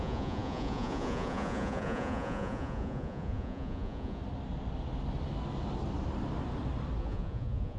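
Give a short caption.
City street traffic: a steady low rumble of vehicle engines.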